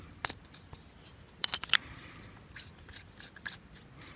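A plastic threaded hose coupling being screwed together by hand: sharp plastic clicks and rubbing, with a quick run of clicks just under halfway through.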